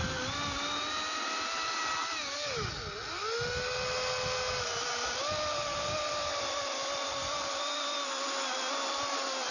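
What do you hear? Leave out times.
Greenworks 80V brushless cordless chainsaw running continuously as it cuts through a log.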